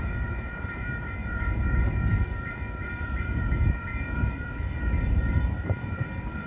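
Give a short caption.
US Army 3GS21B genset switcher locomotives, powered by three diesel generator sets, rumble past a grade crossing.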